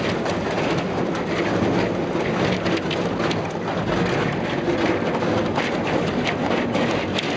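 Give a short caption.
Thin canal ice breaking against a narrowboat's steel hull as the boat pushes through it: a continuous dense crackling and tinkling of ice plates snapping and scraping along the side.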